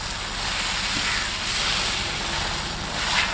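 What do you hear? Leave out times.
Corn flour batter sizzling on a hot iron tawa over a chulha fire, with a steady hiss and crackle. A few sharp clicks come through as a steel ladle cup spreads the batter into a round.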